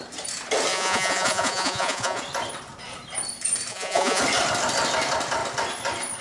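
Honda HR194 push mower engine pull-started twice. Each time it fires and runs for two to three seconds, then dies. It won't stay running, which the owner puts down to a blockage in the carburetor starving it of fuel.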